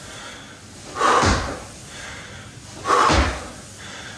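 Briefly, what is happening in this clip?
Repeated squat jumps landing on a wooden floor in trainers.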